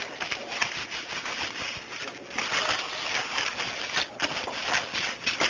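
Paper towels rustling and crinkling as hands press and wipe them over a wet cell phone and its battery to soak up the water. The rustle goes on unevenly, with short pauses where the hands lift.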